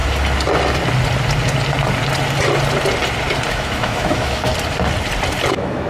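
Crab pieces frying in a pan of bubbling butter sauce: a steady sizzle with scattered pops and a few sharp knocks as shell pieces go into the pan. The sizzle cuts off suddenly near the end, leaving a quieter room hum.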